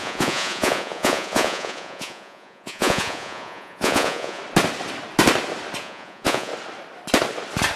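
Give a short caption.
Aerial fireworks going off in quick succession, each sharp bang trailing off.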